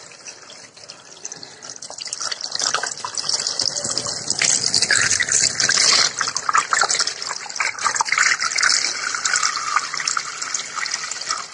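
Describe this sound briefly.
Water running from a hose into a cloth bag in a plastic crate, splashing and trickling.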